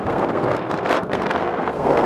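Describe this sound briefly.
Loud, unsteady wind rushing over the microphone of a camera riding in a moving vehicle, with vehicle noise beneath it.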